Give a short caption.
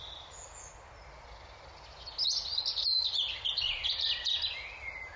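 Songbirds singing.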